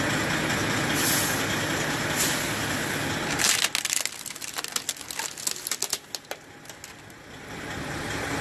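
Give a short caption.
Semi truck's diesel engine running at low speed as the truck creeps forward, its level rising and falling, with several short air-brake hisses.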